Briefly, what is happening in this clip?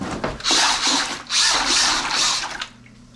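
Cordless drill spinning a paint mixer paddle in a bucket of water, churning and splashing the water to rinse the paint off the paddle.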